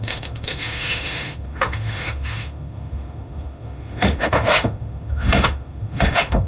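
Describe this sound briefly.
Food-prep handling sounds.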